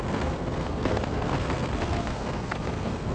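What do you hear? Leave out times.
Nissan 300ZX Twin Turbo's VG30DETT V6 pulling hard under acceleration.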